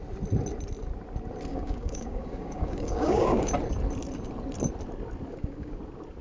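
Zero FX electric enduro motorcycle ridden over a bumpy dirt track: no engine note, only rattling, clinking and knocking from the bike jolting over the ground, over a rumble of tyre and wind noise. A brief whine rises and falls about three seconds in.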